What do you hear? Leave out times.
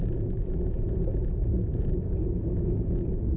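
Cyclocross bike being ridden over rough off-road ground: a steady loud rumble of tyres and bike, with wind buffeting the microphone and a few light knocks.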